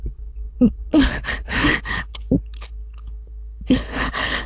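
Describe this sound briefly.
A woman sobbing, in three bouts of breathy, gasping sobs with short pauses between.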